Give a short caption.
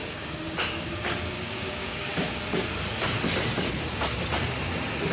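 Hankyu 8000 series electric train, its traction inverter updated to IGBT, pulling out and accelerating past.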